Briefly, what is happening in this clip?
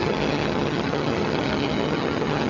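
Freight train of flatcars loaded with trash containers rolling steadily past: steel wheels rumbling on the rails with faint clicks over the rail joints, and a wavering high squeal from the wheels.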